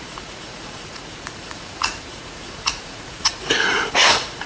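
Hobby knife scraping paint off a resin model part: a few sparse, faint clicks and scratches. A short, louder rustle about four seconds in as the part and knife are moved.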